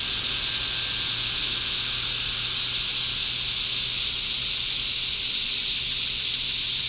中山東路二段, Xinwu Dist., Taoyuan City - Cicada and traffic sound
Facing the woodsCicada cry, traffic sound